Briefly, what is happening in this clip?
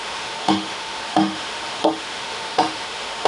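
A hand tool striking a wooden log.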